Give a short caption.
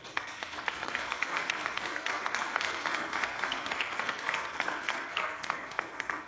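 Audience applauding.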